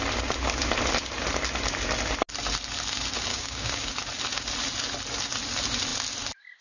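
Tofu cubes frying in oil in a pan: a steady, dense sizzle with fine crackles. It breaks for a moment near three seconds and cuts off suddenly about a second before the end.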